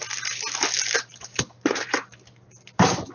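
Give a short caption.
Paper-and-foil wrapping of 2015-16 Ice hockey card packs being torn open and crinkled by hand, in irregular bursts of tearing and rustling.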